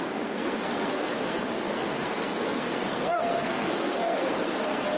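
Whitewater rapids rushing steadily. About three seconds in, a short shouted call rises briefly over the water.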